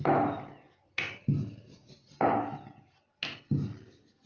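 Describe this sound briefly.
A rolling pin knocks against a marble rolling board as puri dough is rolled out.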